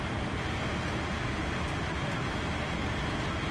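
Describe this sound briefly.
Steady cabin noise of a Boeing 777-300ER in flight during descent: an even rush of airflow and engine noise, with a faint steady high tone running through it.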